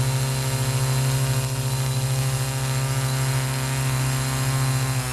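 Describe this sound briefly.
Q800 multirotor drone's electric motors and propellers heard from its onboard camera: a loud, steady hum whose pitch wavers up and down as the motors hold the craft in a low hover.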